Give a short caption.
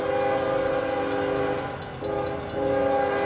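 Multi-note air horn of a Union Pacific freight train's lead GE Evolution-series locomotive (an ES45AC, per the uploader) sounding for a grade crossing as it approaches. Two fainter blasts come first.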